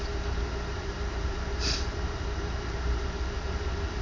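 Steady low mechanical hum, like an idling engine, with a brief soft hiss about two seconds in.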